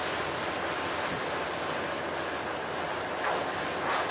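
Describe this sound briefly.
Steady rushing of water churned by a tugboat's propeller wash, mixed with wind on the microphone.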